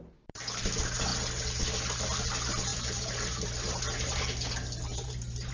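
Washing-machine drain water gushing out of a PVC inlet elbow and splashing into a plastic storage drum. It starts abruptly about half a second in, with a low steady hum beneath it.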